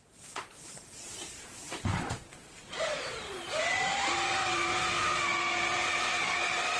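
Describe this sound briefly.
A few clicks and knocks as plastic attachments are fitted.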